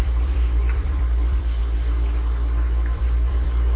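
Steady low rumble of a car driving slowly along a paved road, heard from inside the cabin.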